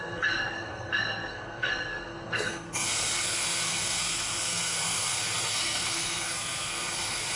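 Brookville BL20GH locomotive's bell ringing, about five strokes at roughly one every two-thirds of a second. At about three seconds it is cut off abruptly by a steady rushing, hissing noise of the locomotive running.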